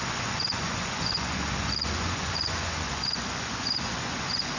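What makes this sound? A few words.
cricket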